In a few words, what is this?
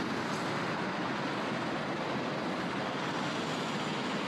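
street traffic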